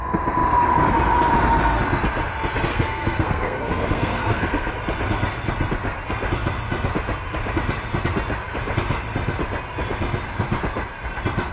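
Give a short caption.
EP2K electric locomotive and its passenger coaches passing close by at speed.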